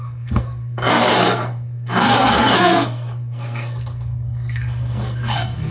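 Sofa section dragged across a tiled floor: a knock, then two loud scrapes of about a second each, followed by softer shuffling, over a steady low hum.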